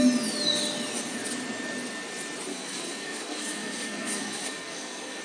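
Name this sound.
CNC router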